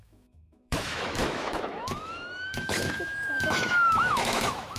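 Police siren wailing with gunshots cracking over it, starting suddenly about a second in from near silence. The siren holds one long rising wail, then drops into a quicker yelp near the end.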